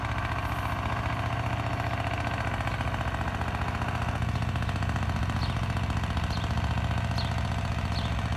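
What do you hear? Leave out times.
A steady low mechanical hum, like an engine running.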